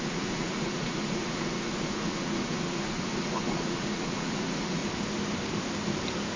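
Steady background hiss of room noise, even and unbroken, with no distinct sounds standing out.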